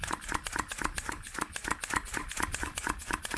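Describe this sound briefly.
Small 3D-printed V-twin compressed-air engine running, each quick exhaust valve releasing air with a sharp crack in a rapid, even popping rhythm.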